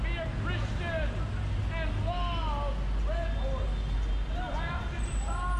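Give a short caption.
A man's voice shouting in long rising-and-falling phrases, street preaching, over a steady low rumble of traffic.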